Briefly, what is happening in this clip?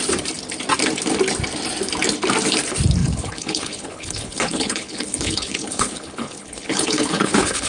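Bristle brush scrubbing soapy metal fan blades over a basin of sudsy water, with water splashing and dripping as the blades are dipped and lifted.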